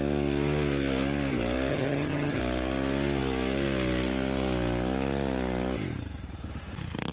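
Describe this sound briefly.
Sport quad engine revving hard in the sand, its pitch rising and falling with the throttle.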